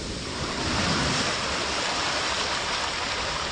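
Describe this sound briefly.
Pacific Ocean surf breaking and washing up a sandy beach, rising and falling in swells.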